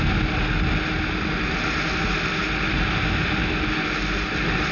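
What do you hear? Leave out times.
Ski-Doo snowmobile's 1200 4-TEC three-cylinder four-stroke engine running at speed, mixed with wind rushing over the microphone.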